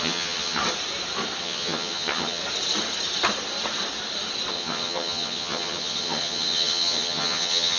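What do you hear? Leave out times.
Passenger coaches of a steam-hauled train rolling past, wheels clicking irregularly over the rail joints under a steady hiss of steam.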